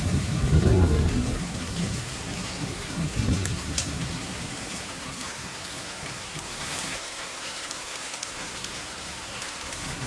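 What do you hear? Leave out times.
Steady rain with rolling thunder.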